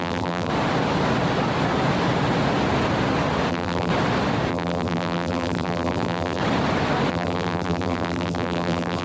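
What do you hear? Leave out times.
White water of large river cascades and rapids pouring over rock ledges: a loud, steady rush of falling water that holds at the same level throughout.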